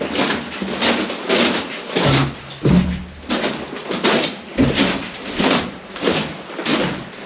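Footsteps of people walking along a mine tunnel, a steady pace of about three steps every two seconds.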